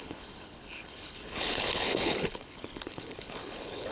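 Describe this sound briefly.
Close handling sounds as a caught bream is unhooked: scattered clicks and short rustles.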